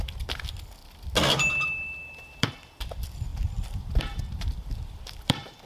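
A basketball shot strikes the metal hoop with a clank and a brief ringing tone about a second in, counted as a make. Then come single bounces of the ball on the concrete driveway, each more than a second apart, over a low wind rumble on the microphone.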